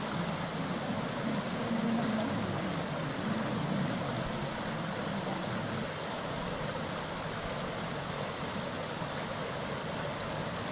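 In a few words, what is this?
stream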